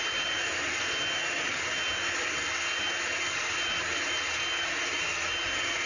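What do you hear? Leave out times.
Electric hand mixer running steadily at speed, a high steady whir with a thin whine, its beaters whisking cake batter in a metal bowl.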